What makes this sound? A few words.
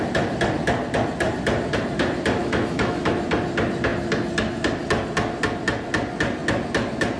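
power hammer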